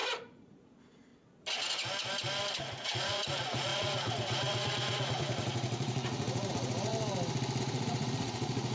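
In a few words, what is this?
scooter engine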